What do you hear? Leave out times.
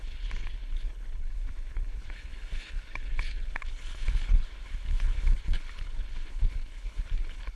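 Low, fluctuating rumble of wind buffeting an action camera's microphone, with scattered small clicks and knocks from handling.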